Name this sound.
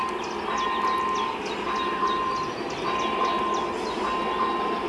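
steam locomotive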